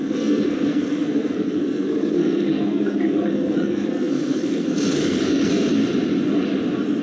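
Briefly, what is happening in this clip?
Ice hockey rink ambience.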